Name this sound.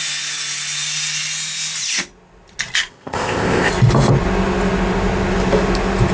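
circular saw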